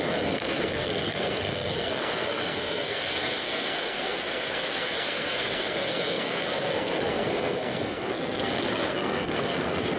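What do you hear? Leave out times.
Wind buffeting an action camera's microphone while its wearer slides fast down a snowy piste, mixed with the rushing hiss of edges carving the snow. The noise is steady and loud.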